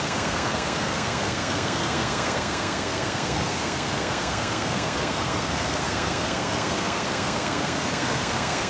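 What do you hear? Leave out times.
A large river in flood below a weir: fast, muddy water rushing and churning over and past the weir in a steady, unbroken rush of white water.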